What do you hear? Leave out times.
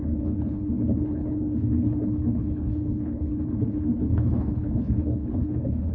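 Shonan Monorail 5600-series suspended monorail car running on its rubber tyres along the overhead beam, heard from the driver's cab: a steady low rumble.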